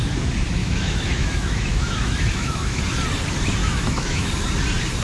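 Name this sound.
bird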